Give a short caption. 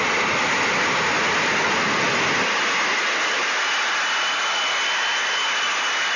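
The Shockwave jet truck's three jet engines running, a loud steady roar.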